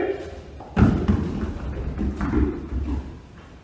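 A short voiced sound right at the start, then about two seconds of soft thuds and rustling as a dog shifts and moves on the carpet into position beside the handler.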